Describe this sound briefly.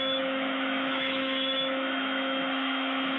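CNC router spindle running steadily with a high whine while a small end mill cuts the wooden workpiece turning on the rotary axis.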